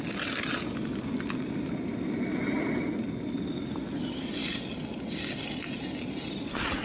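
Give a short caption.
Cooking-utensil clicks and scrapes against a pan on a portable camp stove, scattered and irregular, over steady background noise.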